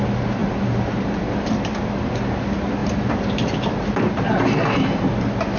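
Plastic wiring-harness connectors on an SN95 Mustang clicking and rattling as they are unclipped and pulled apart by hand. There is a sharp click about four seconds in, followed by about a second of rattling and rustling of the harness, over a steady low hum.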